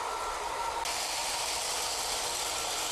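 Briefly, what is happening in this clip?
O-scale model train running on its track: a steady rattle of wheels on rail with a thin, steady whine from the locomotive's motor.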